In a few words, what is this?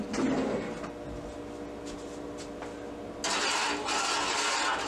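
water splashing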